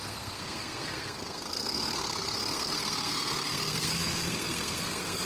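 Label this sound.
bus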